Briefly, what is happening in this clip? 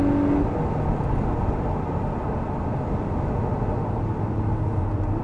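2024 VW Golf R's turbocharged 2.0-litre four-cylinder engine pulling under acceleration.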